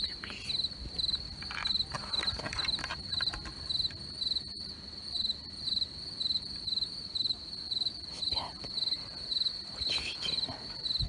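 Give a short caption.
Crickets chirping steadily, a high chirp repeating in an even rhythm, with a few faint knocks and rustles scattered through it.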